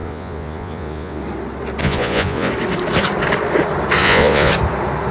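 Honeybee colony buzzing steadily as the hive is opened, with wooden knocks and scrapes as the cover comes off from about one and a half seconds in.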